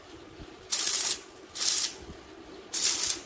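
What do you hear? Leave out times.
Stick (arc) welder striking short tack welds on a square steel tube frame.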